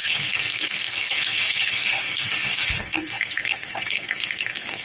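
Cornflour-coated beef pieces deep-frying in a karahi of hot oil: a steady crackling sizzle that turns quieter about three seconds in, with a single sharp click there.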